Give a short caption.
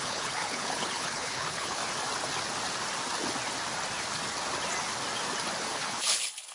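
Shallow mountain stream rushing over stones.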